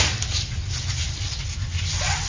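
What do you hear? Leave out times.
Nylon webbing strap being pulled and slid across an engine: irregular zipping, scraping rustles.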